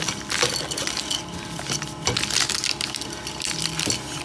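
Wooden rolling pin rolled back and forth over pie-crust dough on a floured surface: faint rubbing and scraping with a few light knocks.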